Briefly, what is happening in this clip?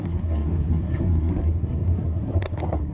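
Road bicycle being ridden at speed.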